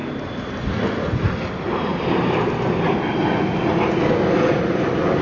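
Airplane passing overhead: a steady rushing engine noise that builds gradually louder.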